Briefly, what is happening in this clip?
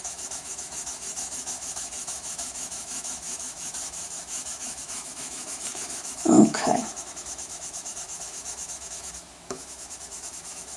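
Light green coloured pencil shading on paper in quick left-to-right strokes: a faint, steady scratchy rubbing.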